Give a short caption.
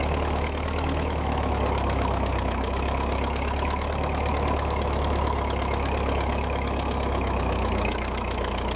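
Engine of a 1927 Model T Ford homemade tractor, a four-cylinder flathead, running steadily under load while pulling a plow.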